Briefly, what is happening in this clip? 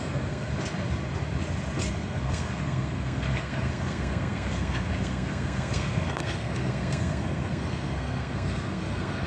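Coal hopper wagons of a long freight train rolling past close by: a steady rumble of steel wheels on rail, with scattered sharp clicks of wheels over rail joints.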